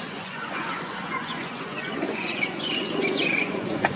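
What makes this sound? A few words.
bird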